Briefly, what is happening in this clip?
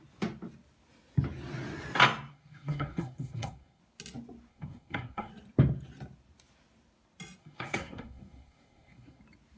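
Kitchen utensils and glass bowls handled on a wooden cutting board: scattered knocks, clinks and scrapes.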